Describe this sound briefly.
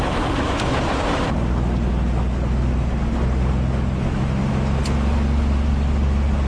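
25 hp Mercury outboard driving a 14 ft aluminium jon boat on plane, a steady engine drone mixed with wind on the microphone and water rushing under the hull.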